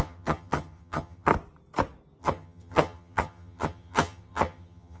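Chef's knife chopping garlic on a plastic cutting board: about a dozen sharp knocks, roughly three a second, that stop shortly before the end.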